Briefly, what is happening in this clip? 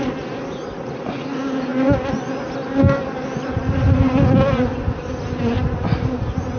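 Honeybee colony humming steadily in an open hive.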